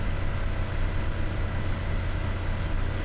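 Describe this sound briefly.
Steady background room noise: a constant low hum under an even hiss, with no change or separate event.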